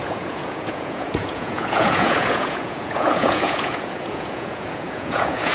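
Legs wading through shallow river water, splashing with each stride, over the steady rush of the river, with a dull thump near the end.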